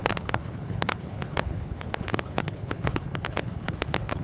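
Skyranger microlight's engine droning steadily at cruise, heard in the cockpit, with irregular sharp clicks several times a second over it.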